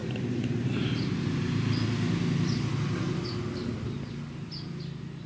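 Small birds chirping in short, repeated high notes over a low rumble that swells and then fades.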